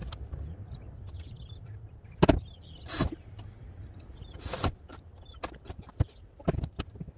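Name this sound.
carpentry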